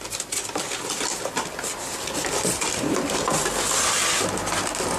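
Cardboard packaging handled: the top flap of a mouse box opened and a clear plastic blister tray slid out past a paper insert, giving scattered clicks and taps with a denser rustling and scraping about four seconds in.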